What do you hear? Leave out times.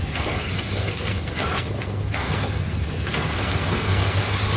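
Steady hiss of steam escaping from a small live-steam boiler and Stuart Models James Coombes table engine.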